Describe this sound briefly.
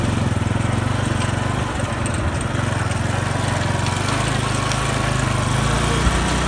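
Small motorcycle engine of a sidecar tricycle running steadily under way on a dirt track.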